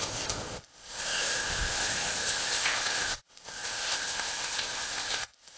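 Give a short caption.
Scallion whites and chopped garlic sizzling in sesame oil in a stainless steel pot, stirred with a wooden spoon that scrapes and taps against the pot.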